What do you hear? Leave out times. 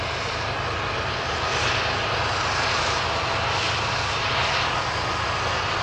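BNSF diesel-electric freight locomotives and a long string of steel coal hoppers passing on a mountain grade.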